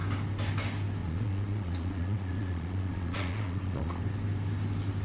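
Steady low hum, with a few faint clicks and knocks scattered through it.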